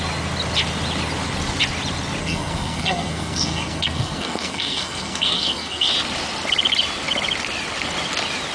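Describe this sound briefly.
Birds calling and chirping again and again, some calls trilling, over the soft hoofbeats of a horse loping on arena dirt.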